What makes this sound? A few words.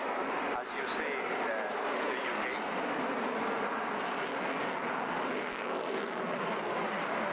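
jet engine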